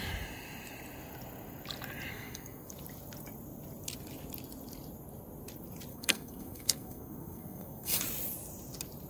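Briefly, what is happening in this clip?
Handling sounds from kayak fishing.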